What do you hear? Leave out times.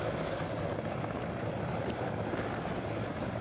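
Mi-17-type military transport helicopter's rotors and turbines, loud and steady as it flies low and banks close overhead.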